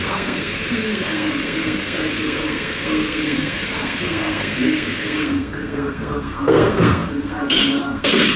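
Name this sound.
water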